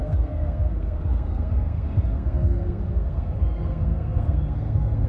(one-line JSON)
{"title": "molo Audace, Trieste, Italy - weekend ambience, competing electroacoustics", "date": "2013-09-08 01:00:00", "description": "weekend ambience at Molo Audace, Trieste. two soundsystems, Tango and Techno, competing.\n(SD702, AT BP4025)", "latitude": "45.65", "longitude": "13.77", "altitude": "14", "timezone": "Europe/Rome"}